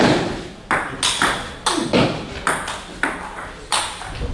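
Table tennis ball clicking off the rubber bats and bouncing on the table in a fast rally, sharp ticks coming in quick pairs every half second or so.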